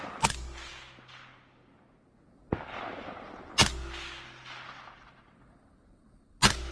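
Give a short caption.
Scoped rifle fired from a braced position at steel targets.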